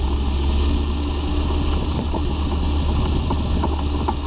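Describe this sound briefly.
Searey amphibious seaplane's engine and pusher propeller running steadily, loud and close on a camera mounted on the airframe.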